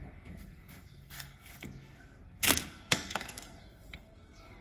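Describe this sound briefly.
Clicks and knocks from a copier's metal-and-plastic transfer belt unit being handled and shifted on a worktable.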